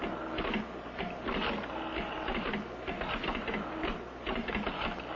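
Telephones being dialed in a speed race between the old and touch-tone ways: rapid, irregular mechanical clicking of dials and keys in short clusters.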